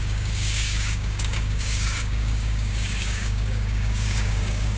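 Honda Accord's 2.3-litre four-cylinder engine idling steadily through a freshly fitted 4-2-1 header, heard from under the car by the exhaust pipes, with a few short bursts of hiss.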